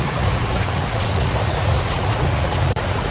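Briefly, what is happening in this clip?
Steady rushing outdoor noise with a constant low rumble underneath, and a few faint light clicks or rustles.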